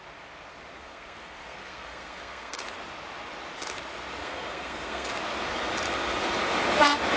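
Train approaching along the track, its rumble and rail noise growing steadily louder. A few light clicks come midway, then a brief sharp burst, and the train reaches the microphone loud near the end.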